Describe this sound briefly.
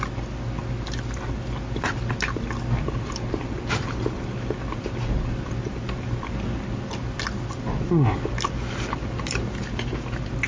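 Close-up chewing of crispy fried fish, with scattered small crunches and crackles as the fried coating is bitten and chewed, and a few louder bites.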